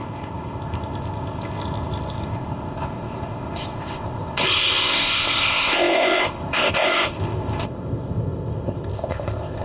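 A small handheld electric blender running in a glass beaker of coffee: its motor whines up to speed about halfway in and runs for under two seconds, then gives two short pulses. A low steady hum lies under it.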